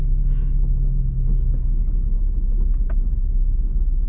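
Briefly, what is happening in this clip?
Off-road vehicle's engine running steadily at low trail speed, a low rumble heard from inside the cab, its pitch shifting slightly with the throttle.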